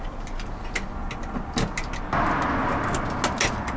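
Scattered light clicks and taps over a faint hiss, with a sharper click about three and a half seconds in.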